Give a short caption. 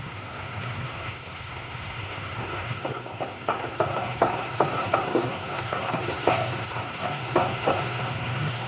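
Ginger garlic paste sizzling in hot oil in a non-stick frying pan, stirred with a spatula that scrapes across the pan in runs of quick strokes. The sizzle grows louder over time, over a steady low hum.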